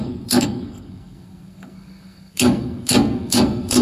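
Hammer blows on a steel tool held against a truck differential's pinion seal, crushing the stuck seal to get it out. Two sharp metallic strikes about half a second apart, a pause, then four quicker strikes near the end.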